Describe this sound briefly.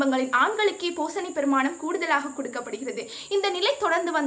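A young woman speaking, with a steady high-pitched chirring of crickets behind her throughout.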